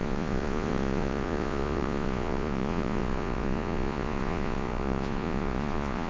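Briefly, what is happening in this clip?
City street traffic with a steady low hum throughout.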